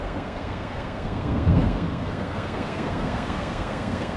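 Ocean surf washing against a rocky shoreline, with wind rumbling on the microphone; a louder low rush comes a little under two seconds in.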